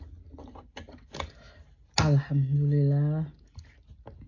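Small clicks and crackles of a plastic water bottle being handled and its cap twisted, then a woman's voice sounding one long, even-pitched note about halfway through, the loudest sound here.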